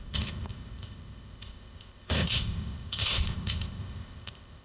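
Craft knife blade clicking against the plastic housing of an office-chair caster while cutting off the small bumps that work its safety brake: a few quiet, sharp clicks, the loudest about two seconds in and a quick cluster a second later.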